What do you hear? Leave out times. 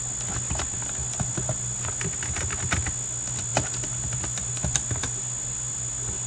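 Computer keyboard typing.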